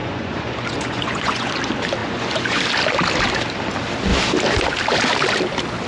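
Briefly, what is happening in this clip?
Steady wind and water lapping at a boat.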